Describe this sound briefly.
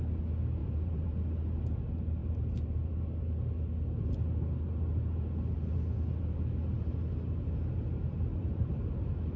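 Steady low rumble of a car driving along a road: tyre and engine noise heard from inside the cabin.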